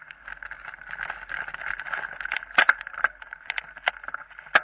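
Mountain bike rolling fast over a bumpy dirt trail, heard from a camera mounted on the rider: a steady rattling road noise with sharp knocks from bumps, the loudest about three seconds in and again near the end.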